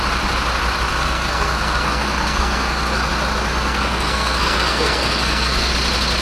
Morgens in einer kleinen Seitenstraße der Fußgängerzone. Ein Müllwagen mit laufendem Motor wird beladen und fährt weiter.
early in the morning, a garbage truck in the narrow road, loading and driving away
Projekt - Stadtklang//: Hörorte - topographic field recordings and social ambiencesrecordings and social ambiences
Essen, Germany, May 2011